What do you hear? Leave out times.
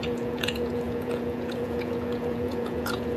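Bubblegum chewed close to the microphone.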